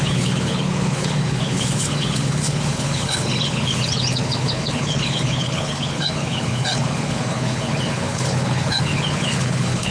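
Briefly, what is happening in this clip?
Lawn mower engine running steadily, with small birds chirping over it now and then.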